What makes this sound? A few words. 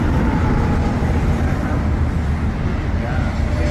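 traffic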